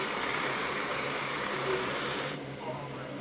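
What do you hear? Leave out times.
Whipped-cream aerosol can spraying.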